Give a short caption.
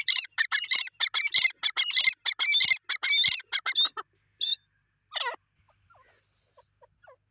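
Grey francolin calling.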